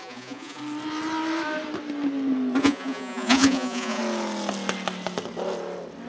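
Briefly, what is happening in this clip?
Lamborghini Huracán Super Trofeo race car's 5.2-litre naturally aspirated V10 under hard driving. The revs climb.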